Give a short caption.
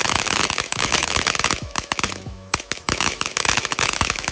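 A 500-gram Majestic Momma fountain firework spraying, with a steady hiss of sparks under a dense run of rapid crackles.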